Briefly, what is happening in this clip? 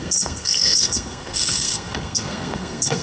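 Red-billed oxpeckers calling with short, high chirps and brief hisses, scattered irregularly, with a few low rustles and knocks among them.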